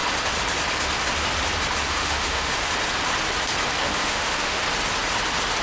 Sound effects > Other
It's raining softly outside and the drops hit the window lightly.
raining, raindrop, raindrops